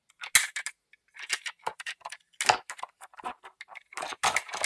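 Hard plastic toys clicking and clattering against each other as they are handled, in quick irregular bursts of small knocks.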